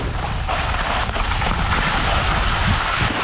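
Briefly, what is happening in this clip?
Wind buffeting the microphone of a fast-moving follow camera, mixed with a snowboard scraping and hissing over the snow.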